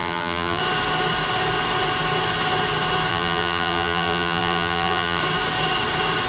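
KitchenAid Artisan tilt-head stand mixer running steadily, its motor whining as the flat beater churns dry bath bomb mix. The whine steps up about a second in, and a sharp click comes near the end.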